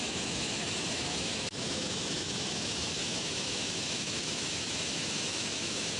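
Floodwater pouring out of a dam's open spillway gates: a steady, loud rush of white water. It drops out for a moment about one and a half seconds in, then carries on.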